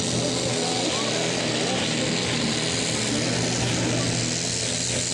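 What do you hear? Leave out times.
Fiat pulling tractor's diesel engine running at full throttle under heavy load as it drags a weight sled down the track, a loud, steady engine note that holds through the pull.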